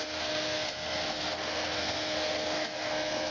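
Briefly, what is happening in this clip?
Bobcat S630 skid-steer loader's diesel engine running steadily, a constant drone with a steady hum. The sound drops out briefly a few times.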